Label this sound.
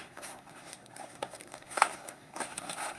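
plastic packaging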